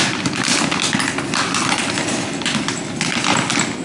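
Dry cat food kibble rattling and a plastic food bag crinkling as a hand digs into the bag and scoops kibble out with a small cup: a busy run of small clicks and rustles, loudest right at the start and again near the end.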